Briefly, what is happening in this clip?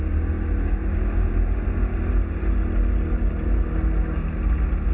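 Polaris RZR side-by-side's engine running under steady throttle on a gravel track, its pitch holding fairly level with small rises and dips, over a heavy low rumble.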